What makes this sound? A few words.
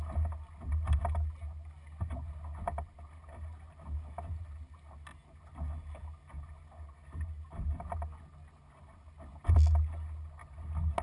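wind noise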